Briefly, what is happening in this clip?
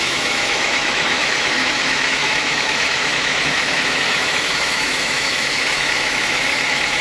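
Large sawmill band saw running steadily with a constant high whine, sawing lengthwise through a teak log.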